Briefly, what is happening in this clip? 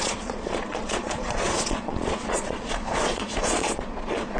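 Close-miked eating of lettuce wraps: crisp crunches as fresh lettuce leaves are bitten, among many small wet chewing clicks. A steady low hum lies underneath.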